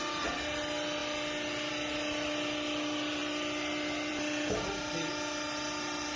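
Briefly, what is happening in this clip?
Vertical hydraulic rag baler's power unit running: a steady hum from the motor and hydraulic pump, with a few short knocks.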